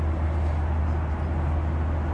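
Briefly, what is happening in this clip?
Steady cabin noise of an airliner in flight: a constant low drone of the jet engines and airflow with an even rushing hiss over it, unchanging throughout.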